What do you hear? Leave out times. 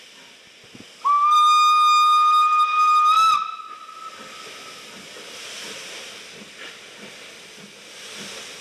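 Narrow-gauge steam tank locomotive starting a train.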